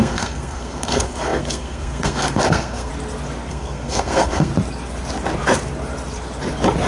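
Small knife cutting a cigarette on a plastic cutting board: a series of irregular sharp taps as the blade goes through and strikes the board.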